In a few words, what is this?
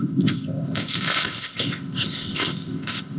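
leaf litter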